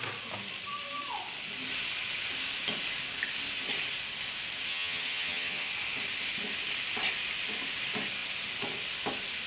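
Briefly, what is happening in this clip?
Dried meat (sukuti) with onion, green chillies and spring onion sizzling in a hot non-stick frying pan, in a steady high hiss.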